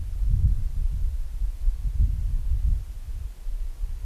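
Low, uneven rumble with soft irregular thumps on the microphone, the kind made by wind or by handling a moving phone, with nothing else heard above it.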